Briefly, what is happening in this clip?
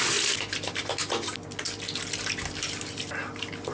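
Water running from a bathroom sink tap.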